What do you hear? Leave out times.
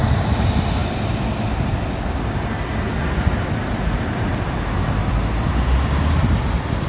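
Steady road traffic from a divided highway below, vehicles and trucks passing, with wind rumbling on the microphone.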